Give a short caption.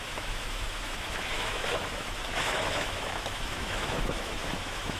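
Nissan Xterra SUV creeping down a rough gravel trail.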